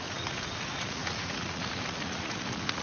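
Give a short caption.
Heavy downpour of rain falling steadily: a dense, even hiss with many separate drop ticks.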